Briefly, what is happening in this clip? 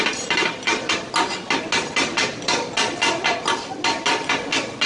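Kata-kat chopping.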